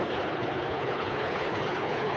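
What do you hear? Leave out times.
Jet aircraft of an aerobatic formation flying past.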